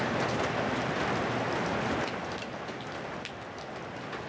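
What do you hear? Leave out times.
Heavy rain falling steadily, with scattered sharp drop ticks. The level shifts abruptly a few times.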